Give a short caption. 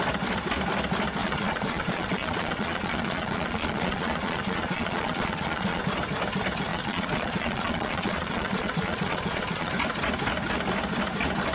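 Bamford stationary engine running.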